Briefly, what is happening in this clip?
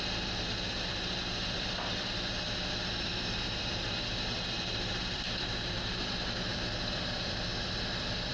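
RF-31 mill/drill running steadily, its motor and spindle giving a constant hum with a whine.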